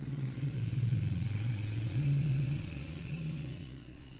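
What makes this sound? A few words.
motor vehicle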